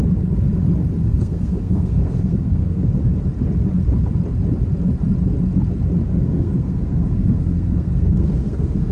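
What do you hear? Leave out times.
Wake boat's engine idling, a steady low rumble.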